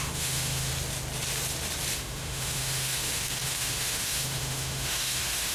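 Dry leaves and pine straw rustling in repeated bursts as chickens scratch through the leaf litter, with one short pitched call right at the start.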